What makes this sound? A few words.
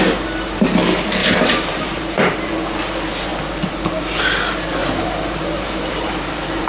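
wooden spoon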